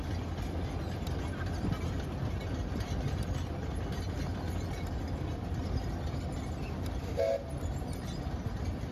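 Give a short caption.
Old half-track logging truck's engine running steadily as it drives across the field, with the rattle of its crawler tracks.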